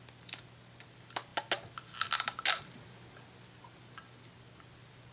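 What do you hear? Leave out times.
Thin clear plastic tear strip being pulled off a small clear hard-plastic box: scattered crinkles and clicks of film and plastic.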